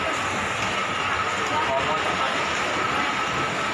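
Shopping-mall ambience: a steady mechanical rumble with a faint high hum and scattered distant voices.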